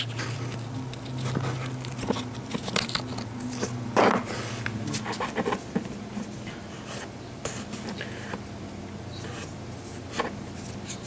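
Small clicks and scrapes from fingers handling a sprayer pump's plastic pressure-switch housing and the spade-terminal wires on it, with two sharper clicks about two and a half and four seconds in. A faint low steady hum sits underneath for the first half.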